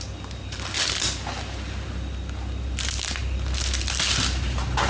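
Plastic packaging crinkling in several short bursts as a strip of bagged diamond-painting drills and a rolled canvas in its plastic wrap are handled.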